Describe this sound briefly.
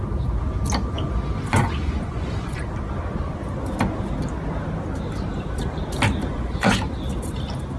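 Shallow water sloshing and splashing in a plastic tub as a snapping turtle shifts about under a prodding stick, with a handful of sharp, scattered taps and knocks.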